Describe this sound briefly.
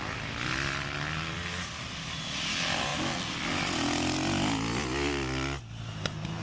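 Motocross bike engines revving, their pitch rising and falling repeatedly as riders work the throttle through corners and straights on a dirt track.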